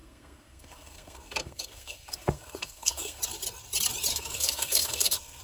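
Wire whisk stirring sugar and water in a stainless steel pot, its tines clicking and scraping against the metal. A few scattered clicks at first, then quicker, busier stirring from about three and a half seconds in.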